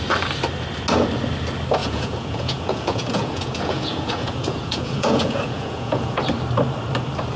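Scattered light clicks and knocks of metal parts and tools being handled at a workbench, with two sharper knocks, about a second in and again a little past the middle, over a faint steady low hum.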